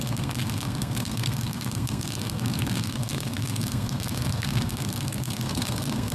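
Rice frying in a nonstick pan in the oil left from cooking shrimp: a steady sizzle thick with small crackles and pops.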